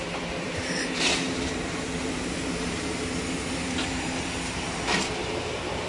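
Steady background hum holding a few faint steady tones, broken by a few brief soft clicks.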